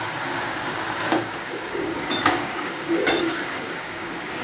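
Metal spatula stirring potatoes and pointed gourd frying in a metal kadai: a steady sizzle with a few sharp clinks as the spatula strikes the pan.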